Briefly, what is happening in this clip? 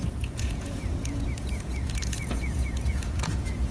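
Close handling noise as bait is worked onto a small jig hook.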